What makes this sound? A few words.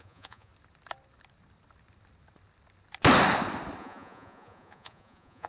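gunshot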